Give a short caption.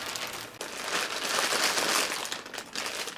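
Clear plastic bag crinkling and rustling as it is pulled open and peeled off a small model engine, in irregular handfuls.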